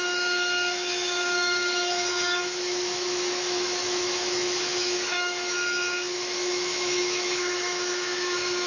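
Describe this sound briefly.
Table-mounted router running steadily at high speed with a constant whine, its bearing-guided bit cutting the edge of a wooden cutting board. Stretches of higher cutting tone come and go as the board is fed past the bit.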